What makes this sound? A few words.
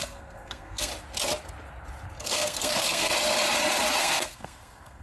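snow shovel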